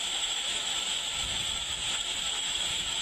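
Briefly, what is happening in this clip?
Steam locomotive venting steam: a loud, steady hiss that runs on without a break, over an uneven low rumble.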